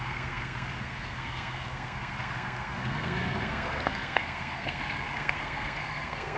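1993 Jeep Grand Cherokee's 5.2-litre V8 running steadily as the Jeep drives off over sand and gravel, revving up about two and a half seconds in. A few sharp clicks follow.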